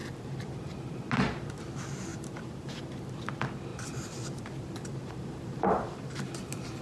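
Small plastic spatula scraping thick chalk paste out of a jar and stirring it in a plastic cup, with faint scratching and two sharp taps, one about a second in and one about five and a half seconds in.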